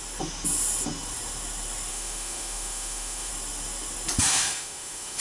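Compressed air hissing steadily from a Serdi 100 valve-seat machine's air-float system as the work head floats free to center on the valve-guide pilot, with sharper bursts of air about half a second in and again near the end.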